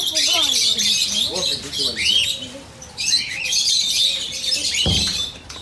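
Many small birds chirping and twittering at once, a dense high chatter that eases off briefly about two and a half seconds in and then resumes.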